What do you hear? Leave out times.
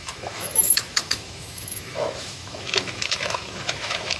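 A chained dog at a metal food bowl of dry kibble, giving short sharp metallic clinks of chain links and bowl and the crunch of kibble being eaten.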